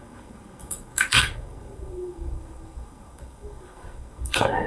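A few faint clicks of a computer keyboard and mouse: two close together about a second in and another near the end, with near silence between.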